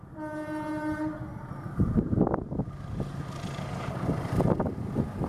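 Diesel locomotive sounding its horn in one blast of about a second near the start, then its engine rumble growing louder as it approaches, with a few sharp knocks from the wheels on the track.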